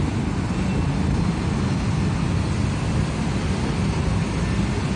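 Steady road traffic noise from cars and motorcycles passing on the road below.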